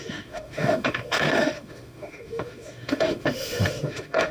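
Makeup being handled on a tabletop: a few light clicks and knocks of small makeup containers and a brush, with a short rustle about one and a half seconds in and a sharper click near the end.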